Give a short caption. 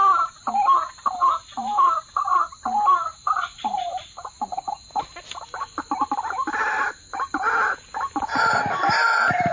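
White-breasted waterhen calls.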